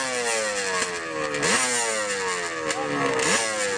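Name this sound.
ATV engine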